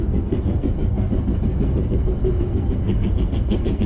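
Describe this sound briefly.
Steam-hauled train running along the line.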